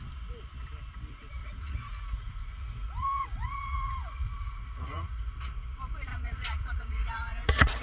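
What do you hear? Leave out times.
Wind buffeting a body-worn camera's microphone in a steady low rumble while hanging on a bungee cord, with faint voices.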